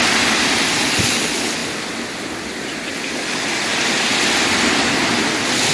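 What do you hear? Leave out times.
Small Mediterranean waves surging and washing ashore over rocks and sand.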